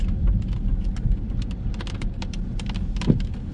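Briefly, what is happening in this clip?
Steady low rumble of road traffic, with many small sharp clicks and taps scattered throughout.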